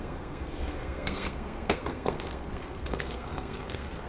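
Plastic shrink wrap being torn and peeled off a sealed trading card hobby box: scattered crinkling and tearing of thin film.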